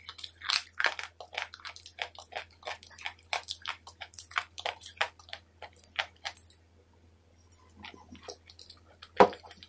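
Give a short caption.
Close-miked chewing and biting of crisp food: a dense run of crunches and crackles.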